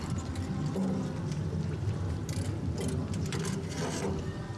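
Metal grill tongs clinking against the steel grate of a barbecue smoker while turning sausages: a few short, sharp clicks spread through the stretch.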